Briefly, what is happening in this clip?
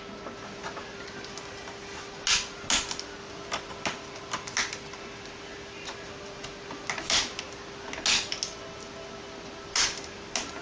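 Irregular sharp plastic clicks and taps, a few of them loud, from the display bezel of an MSI CR500X laptop being worked loose by hand and with a screwdriver, its clips snapping free.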